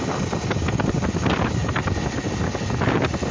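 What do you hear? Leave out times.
Wind rushing over the microphone with a motorcycle's engine underneath while riding along a road.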